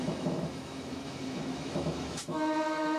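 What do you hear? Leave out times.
Electric railcar running along the track, heard from its driver's cab.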